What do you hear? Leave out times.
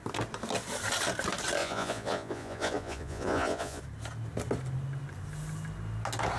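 Hands handling unboxing packaging: a clear plastic blister tray and a paper instruction booklet crackling, clicking and rustling in irregular bursts.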